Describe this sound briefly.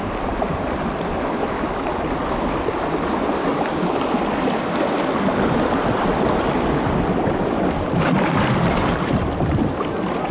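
Rushing river current around a kayak running a riffle, with paddle strokes splashing in the water.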